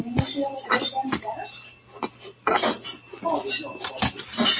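Clear rigid plastic card holders and trading cards being handled: several sharp clicks and taps of hard plastic, the loudest about four seconds in, with short scraping slides of cards against plastic near the end.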